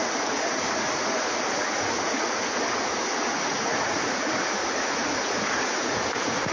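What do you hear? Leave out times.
Steady rushing of flowing water from a stream at a waterfall, with a few short clicks scattered through it.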